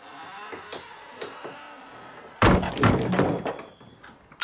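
A wooden lattice door shuts with a heavy thunk about two and a half seconds in, after faint shuffling and small knocks. Near the end a small brass hand bell is struck once and rings on with a clear, lingering tone.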